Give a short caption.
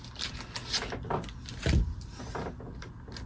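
Scattered light clicks and taps of trading cards and plastic card holders being handled and a card set on a clear acrylic display stand.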